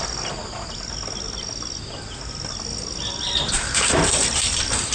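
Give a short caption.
Water spraying from a garden hose and splashing onto concrete and surfaces, a hiss that swells and fades as the spray is moved, with a few sharp knocks.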